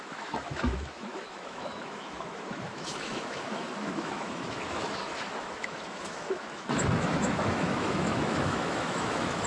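Sea water lapping on a rocky shore with light wind, with a few small clicks and one sharper knock about half a second in. About six and a half seconds in it cuts suddenly to a louder, steady rush of shallow water running over rocks, with faint high ticks over it.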